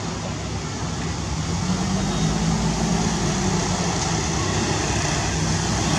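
Steady drone of motor traffic, with an engine's low hum swelling about one and a half to three and a half seconds in as a vehicle passes.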